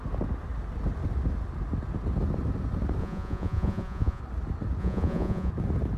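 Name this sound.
wind noise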